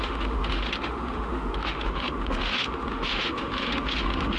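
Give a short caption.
Bicycle riding along a paved road, heard from a camera on the bike: a steady wind rumble with a dense, rapid rattle and buzz from the bike over the road surface.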